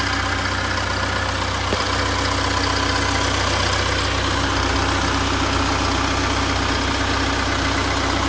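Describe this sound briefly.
Isuzu Elf light truck's engine idling steadily, a low even hum throughout.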